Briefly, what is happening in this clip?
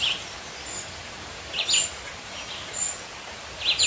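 Wild birds singing in woodland.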